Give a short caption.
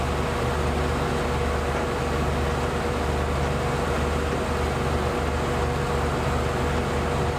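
Heavy diesel engine of construction machinery running steadily, with a steady whine over the engine note.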